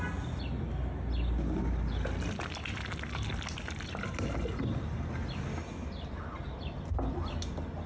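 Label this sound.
boiling syrup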